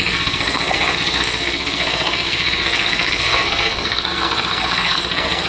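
A small engine running steadily with an even low throb, with water sloshing around legs wading through shallow muddy water.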